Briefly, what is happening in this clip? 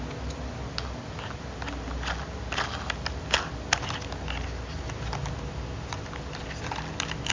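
Scattered plastic clicks and rattles from the parts of a take-apart toy dump truck being handled and fitted together.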